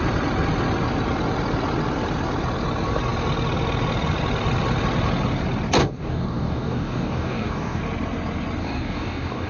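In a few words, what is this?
diesel engine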